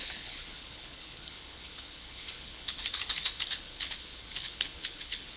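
Typing on a computer keyboard: a few scattered keystrokes, then a quick run of keystrokes about halfway through that lasts a couple of seconds.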